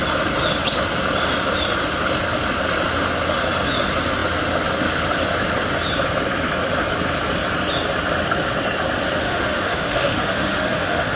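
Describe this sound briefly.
Floodwater pouring steadily into a partly submerged concrete culvert pipe, a continuous rushing gurgle, with faint short high ticks scattered through it.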